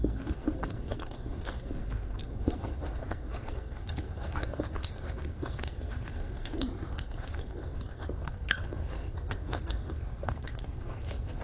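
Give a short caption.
A man chewing and biting food close to the microphone.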